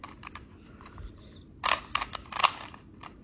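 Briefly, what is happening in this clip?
A plastic Rubik's cube being turned by hand: its layers click and clack in quick runs of turns, broken by short pauses.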